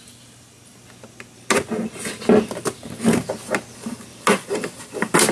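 Scissors cutting through a thick plastic liquid-soap jug: a string of uneven snips that starts about one and a half seconds in, after near silence.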